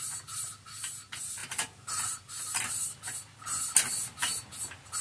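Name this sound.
ratchet wrench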